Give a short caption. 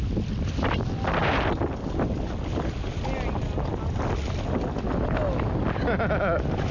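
Wind buffeting the microphone in a loud, steady rumble that swells and eases with the gusts, over choppy water.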